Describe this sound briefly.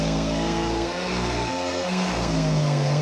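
Stihl two-stroke chainsaw running at high revs while cutting a vertical kerf about 2 inches deep into the ends of the cabin's wall logs.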